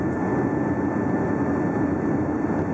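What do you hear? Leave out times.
Steady roar of a Boeing 757-200's engines and rushing air heard inside the passenger cabin on approach with flaps extended, with a thin steady whine over it.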